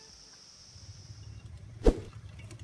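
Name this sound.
motorcycle engine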